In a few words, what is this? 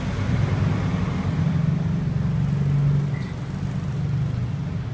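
traffic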